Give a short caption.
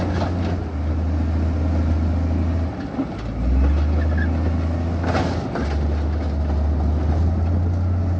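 Heavy diesel construction machinery running: a loud low engine rumble that steps up and down in pitch as the machine works.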